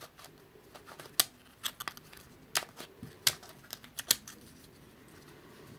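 QYToys Skewb twisty puzzle being turned by hand: an irregular run of sharp plastic clicks as its corner pieces rotate and snap into place, thinning out after about four and a half seconds.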